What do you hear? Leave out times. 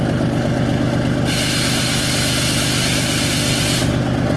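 Diesel locomotive engine running steadily at an even note.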